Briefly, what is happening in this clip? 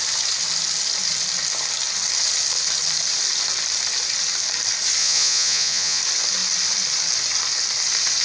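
Sardines deep-frying in hot oil in a wok: a steady, dense sizzle of bubbling oil.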